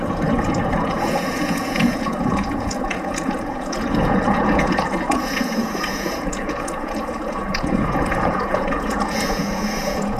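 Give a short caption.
Scuba diver breathing through a regulator underwater.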